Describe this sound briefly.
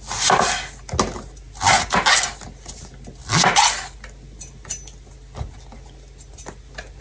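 Kitchen knife cutting the stem ends off long eggplants and striking a wooden cutting board.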